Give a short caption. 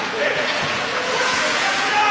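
Players and onlookers calling out across an ice hockey rink, their voices echoing in the arena.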